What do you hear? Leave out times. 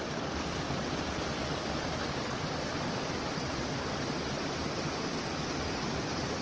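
Creek water rushing steadily over a small rock ledge, a shallow rapid spilling white water.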